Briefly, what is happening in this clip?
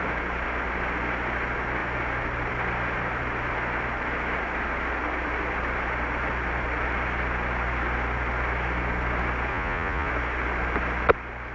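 Steady hiss and low hum of the Apollo 11 air-to-ground radio channel, open with nobody transmitting.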